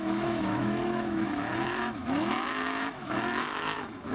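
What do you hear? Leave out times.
Formula Offroad buggy engine revving hard, its pitch rising and falling again and again as the wheels spin on a steep dirt climb, with dirt spraying from the paddle tyres.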